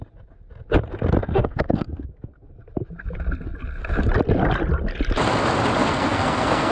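Muffled knocks and bubbling heard underwater in a river pool; about five seconds in, the sound switches suddenly to a steady rush of stream water and splashing above the surface.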